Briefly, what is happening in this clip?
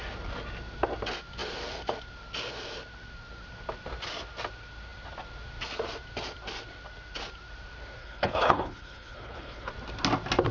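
Plastic housing of a power-extending tow mirror being pushed back and forth by hand along its slide track, giving repeated irregular scrapes and knocks. The track is stiff with salt corrosion and is being worked free with a spray lubricant.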